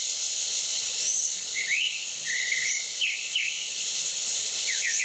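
Birds chirping, with short calls, a brief trill and a few quick rising whistles every second or so, over a steady high-pitched drone of insects.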